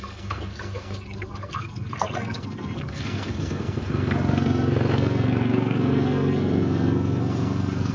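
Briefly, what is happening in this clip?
Aquarium water splashing and sloshing as hands grab a large catfish in the tank, over the steady hum of the aquarium filter pump.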